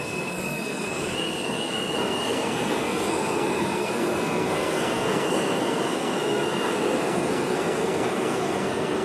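Subway train running through the station: a dense steady rumble with a high metallic wheel squeal on top that steps up and down in pitch a few times. It grows louder over the first few seconds, then holds.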